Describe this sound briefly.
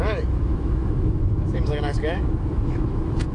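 Steady road and engine rumble inside a moving car's cabin.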